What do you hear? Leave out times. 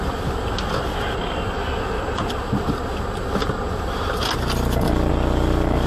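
Steady low rumble inside a stopped car, picked up by a dash camera's microphone, with a few sharp clicks.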